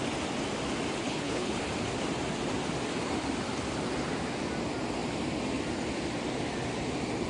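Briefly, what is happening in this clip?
Rushing water in a gorge, a loud, steady, unbroken rush.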